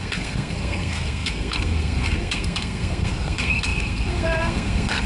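Metal spatula clicking and scraping on a flat iron griddle as fried chive cakes are lifted off, with sharp irregular clicks over a steady street background hum. A brief high chirp comes about four and a half seconds in.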